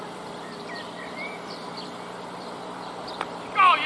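Steady outdoor background noise with a low hum and a few faint bird chirps. A single sharp click comes a little after three seconds in, and a man's shout starts just before the end.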